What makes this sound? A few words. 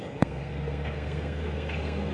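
engine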